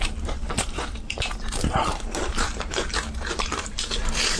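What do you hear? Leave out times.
Crunching bites and chewing of crispy breaded fried cutlets coated in a sticky glaze, dense irregular crunches one after another.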